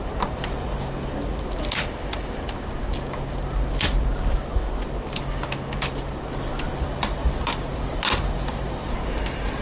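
Plastic screen bezel of an HP laptop being pried off by hand: a few loud, sharp snaps as its clips let go, with fainter clicks and taps between.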